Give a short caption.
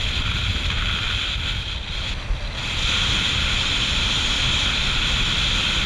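Motorcycle riding along a road: wind buffeting the camera microphone over the steady running of the bike's engine.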